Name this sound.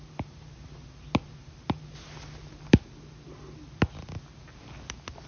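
screen taps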